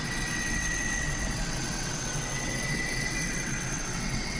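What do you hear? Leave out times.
Horror soundtrack drone: a loud, steady rumbling noise with faint high whistling tones that slowly drift up and down in pitch.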